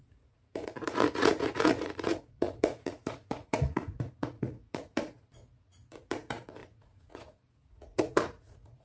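Hands handling small plastic toy accessories: a couple of seconds of dense rustling and scratching, then a run of light clicks and taps as a hard pink plastic doll handbag is picked up and turned over.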